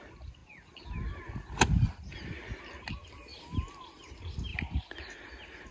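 A golf wedge strikes a ball once, a single sharp click about one and a half seconds in. Birds chirp faintly around it.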